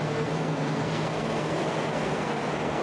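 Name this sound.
train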